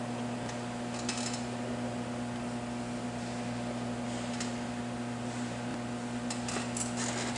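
Steady low electrical hum from the running vibration-test equipment, unchanged while the sine sweep climbs, with a few faint clicks.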